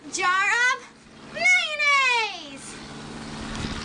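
A girl's voice giving two high, sliding vocal calls without clear words, the second a long falling cry. After that, a low steady hum grows louder toward the end.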